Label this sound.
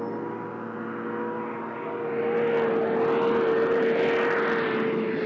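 motorcycle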